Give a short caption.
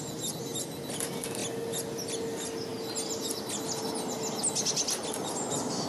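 Small songbirds chirping and twittering over a steady outdoor background hiss.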